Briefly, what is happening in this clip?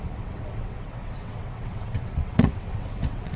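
A few light clicks and taps of a screwdriver and small parts being handled on an opened Lenovo IdeaPad 330 laptop.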